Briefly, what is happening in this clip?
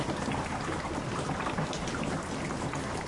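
Heavy typhoon rain pouring onto a garden yard: a steady, dense hiss with many sharp drop taps on leaves, gravel, plastic basins and tins, and runoff flowing across the ground.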